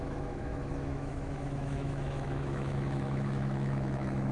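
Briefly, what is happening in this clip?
Moto2 racing motorcycle engines running at high revs as the bikes pass.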